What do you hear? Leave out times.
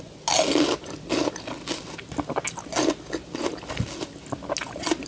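Crisp, juicy bilimbi (kamias) fruit being bitten and chewed close to the microphone.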